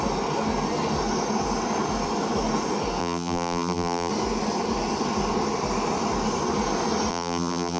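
Jeweller's soldering torch flame running with a steady hiss, heating a silver joint until the solder melts and the joint takes.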